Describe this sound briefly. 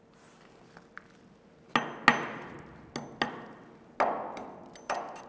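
Steel hand tool striking and chipping at the rusted base of a steel column, knocking loose pack rust: a run of irregular sharp metal knocks with a short ring after each.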